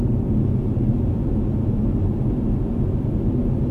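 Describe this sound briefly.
Steady in-cabin driving noise of a vehicle cruising on a wet highway: a low rumble of tyres and engine with a constant hum.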